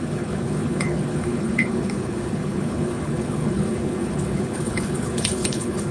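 Cooking oil poured from a bottle into an empty stainless-steel wok, with a few light clinks, over a steady low hum.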